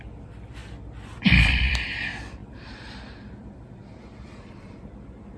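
A person's sharp breath or snort close to the microphone about one and a half seconds in, then faint, soft breathing.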